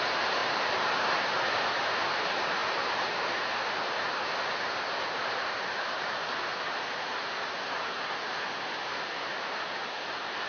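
Heavy rain falling steadily, an even hiss that eases a little toward the end.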